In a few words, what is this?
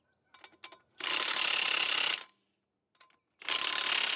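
impact wrench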